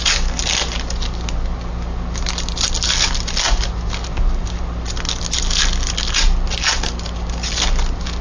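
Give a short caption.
Foil wrappers of Panini Mosaic Fast Break trading-card packs being torn open and crinkled, in repeated irregular bursts with sharp clicks, over a steady low hum.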